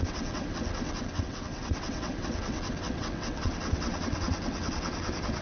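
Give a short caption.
Pencil scratching on drawing paper in fast back-and-forth hatching strokes, laying shading tone into the background.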